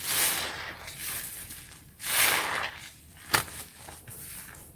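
A sponge full of Ajax suds being squeezed and pressed in a sink of soapy water, rinsing out the cleanser. It gives two wet squishing swells about two seconds apart, then a single sharp smack about three and a half seconds in.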